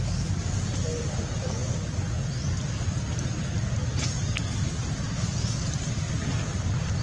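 Steady low rumble of outdoor background noise under a faint hiss, with a few faint high chirps and one sharp click about four and a half seconds in.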